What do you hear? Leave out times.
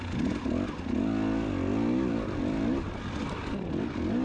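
Off-road dirt bike engine racing over a track, its pitch rising and falling again and again as the throttle is opened and shut through the turns and gear changes.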